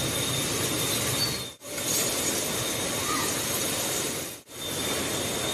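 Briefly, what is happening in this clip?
Outdoor forest ambience.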